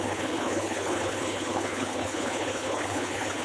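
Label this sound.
washing machine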